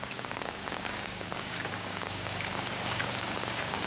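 Steady rain falling on wet pavement and floodwater, with many separate close drop hits ticking through the hiss. A steady low hum runs underneath.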